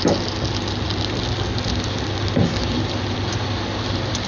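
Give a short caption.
Hot oil deep-frying potato and spinach pakora batter, sizzling steadily with a fine crackle. Three sharp knocks stand out above it.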